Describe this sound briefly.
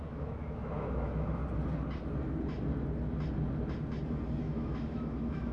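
Cabin of a KLIA Ekspres electric airport train running at about 130 km/h: a steady low rumble of wheels on rails with faint ticks.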